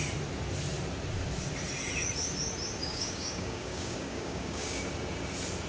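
Outdoor ambience: a steady low rumble with a short run of quick bird chirps about one and a half seconds in and a thin, steady high note near the end.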